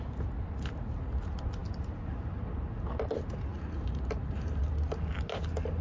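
Hands handling a muddy fossil-bearing rock in a tub of water: a few short knocks and crunches of stone, a double one about three seconds in and two more near the end, over a low steady rumble.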